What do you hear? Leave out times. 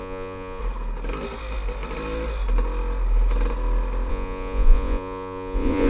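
Dirt bike engine running as the bike is ridden along a trail, the revs rising and falling several times as the throttle is worked, with wind rumble on the helmet-mounted microphone.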